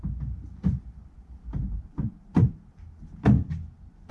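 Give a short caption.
Irregular plastic clicks, knocks and clunks as a 2006 VW Polo Mk4 rear light cluster is handled and pushed back into its housing.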